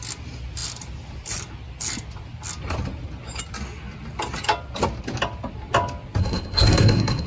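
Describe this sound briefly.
Hand ratchet wrench clicking in scattered strokes as the rear brake caliper bolts are run in.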